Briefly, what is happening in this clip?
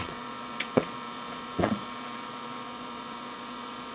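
Steady electrical hum with a faint high whine above it, and a few faint clicks and taps as wires and small parts are handled.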